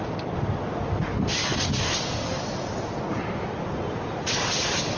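Two short bursts of hiss from a pressure-pot spray gun spraying thinned primer in quick test passes, about one and a half seconds in and again near the end.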